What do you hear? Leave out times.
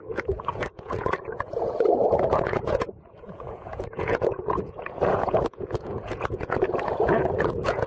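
Water sloshing and gurgling around a camera dipped in and out at the surface, muffled and bubbly, with frequent sharp clicks and knocks.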